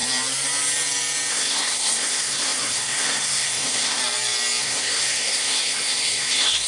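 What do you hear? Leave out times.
Electric power grinder cutting through the head of a rusted, seized bolt, its motor whine dipping and wavering in pitch as it bites into the metal.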